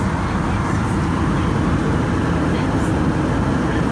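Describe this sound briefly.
Steady cabin noise of an Airbus A320-200 in cruise flight: an even, low rush of airflow and engine noise.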